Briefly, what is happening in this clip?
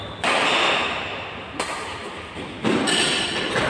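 Badminton rackets striking a shuttlecock in a doubles rally.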